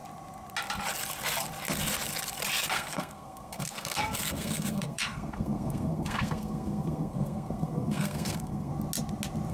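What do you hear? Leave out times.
Aluminium foil crinkling and rustling as sweet potatoes are wrapped.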